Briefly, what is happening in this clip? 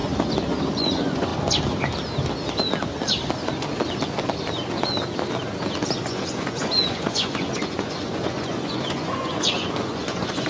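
Steady rain falling on stone and foliage.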